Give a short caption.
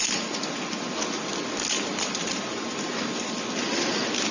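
Crisp fried chakli (rice-flour murukku) snapped and crumbled by hand.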